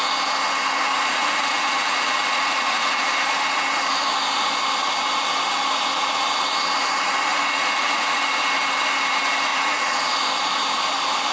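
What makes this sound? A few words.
heat gun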